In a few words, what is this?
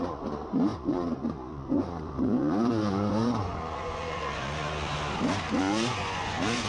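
dirt bike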